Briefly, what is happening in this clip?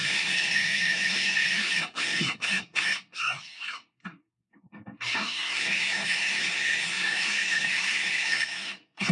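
Cordless drill/driver driving two Phillips screws into the dryer's top panel.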